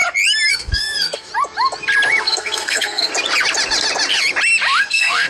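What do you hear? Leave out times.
Several small songbirds singing and chirping at once, a dense chorus of quick warbles, trills and whistled notes that overlap and pause briefly a few times.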